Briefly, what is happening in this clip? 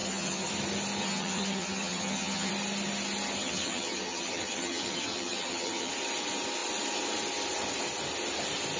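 Pressure washer spraying water onto a car: a steady hiss of the jet over the hum of the pump motor.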